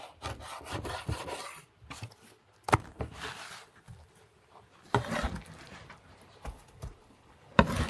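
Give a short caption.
Large chef's knife scraping across a wooden cutting board and knocking against it while pushing chopped filling onto flatbread.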